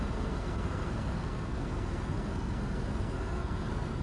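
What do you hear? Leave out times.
Helicopter's turbine engine and main rotor running steadily in flight, heard from inside the cabin: a loud, even rushing noise with faint steady whines on top.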